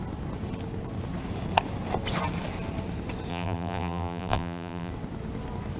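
Casting with a baitcasting rod and reel: a click, then a quick swish as the line pays off the spinning spool, fading out in a falling whir, and a single sharp click a couple of seconds later as the reel is engaged to retrieve.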